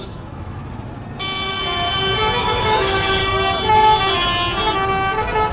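Busy road traffic with many vehicle horns honking over one another at different pitches, getting louder about a second in.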